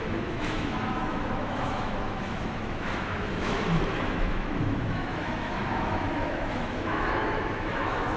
frankfurt, entrance to kunsthalle - the city, the country & me: schirn art gallery, entrance hall
entrance hall, voices and steps
the city, the country & me: september 27, 2013
Frankfurt, Germany, 27 September 2013